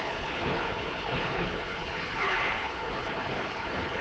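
Gas welding torch flame hissing steadily while a filler rod is fed into the joint.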